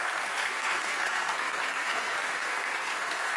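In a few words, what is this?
audience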